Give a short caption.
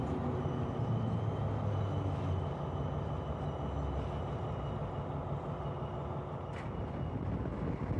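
Thai railway diesel locomotive running just ahead, heard together with the train's wheels clattering over the rails.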